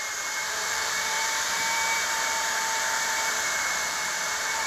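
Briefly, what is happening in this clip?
Electric drill boring into ceramic floor tile: a steady high motor whine over grinding.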